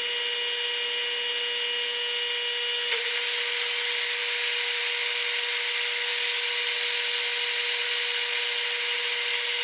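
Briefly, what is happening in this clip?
Metal lathe running steadily with a constant whine while a long twist drill is fed into a small deep hole in the spinning workpiece.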